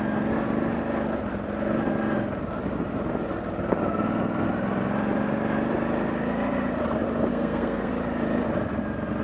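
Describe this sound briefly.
Motorcycle engine running steadily at low speed on rough ground, its pitch rising and falling gently with the throttle.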